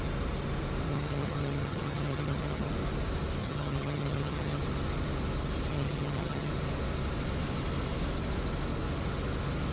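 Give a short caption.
Helicopter in flight: a steady, unchanging engine and rotor drone with a constant low hum under it.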